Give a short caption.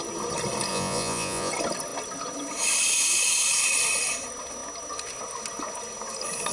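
Scuba divers breathing through regulators, heard underwater.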